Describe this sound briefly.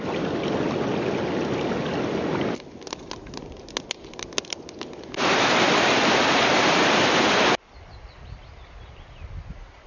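Shallow river rushing over rocks.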